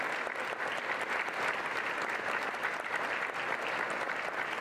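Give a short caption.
Audience applauding, many hands clapping at a steady level throughout.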